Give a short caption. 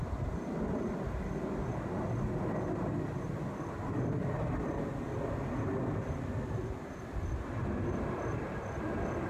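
Twin-engine jet airliner passing overhead.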